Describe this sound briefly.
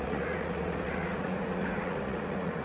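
Hyundai 210-7 crawler excavator's diesel engine running at a steady speed, a constant hum, as the machine works its arm and bucket.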